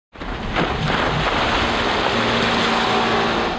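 Motorboat under way: steady engine hum beneath rushing water and wind noise on the microphone, cutting in suddenly just after the start.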